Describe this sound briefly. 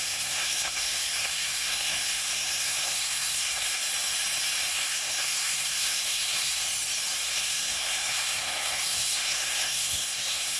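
Plasma cutter running continuously: a steady hiss of the arc and air jet as it cuts through the nut on a bulldozer blade's cutting-edge bolt.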